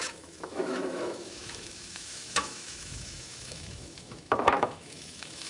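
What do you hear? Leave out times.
Cold cooked rice sizzling in butter on a flat-top griddle while a metal spatula scrapes it off a sheet pan and spreads it across the plate. A steady faint sizzle runs under it, broken by several sharp metal scrapes and clinks of spatula and pan on the griddle top.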